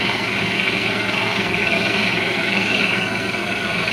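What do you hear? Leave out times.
Steady engine drone from a shirasu fishing boat motoring into the harbour.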